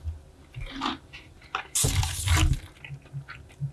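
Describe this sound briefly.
Crispy Korean fried chicken crunching as it is bitten and chewed, with small crackles as pieces are handled and pulled apart.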